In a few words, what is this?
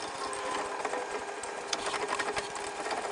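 power tool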